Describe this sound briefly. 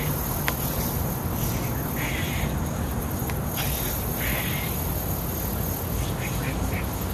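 Steady high-pitched insect chorus.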